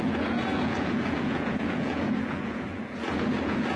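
Ballpark crowd noise under a stadium dome: a dense, steady din of the crowd with a crackle of clapping running through it.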